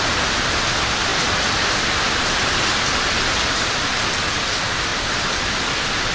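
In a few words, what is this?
rain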